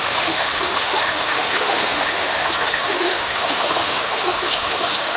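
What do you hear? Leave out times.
Fast-flowing river water running over a shallow bed: a steady, even rushing with small splashes now and then.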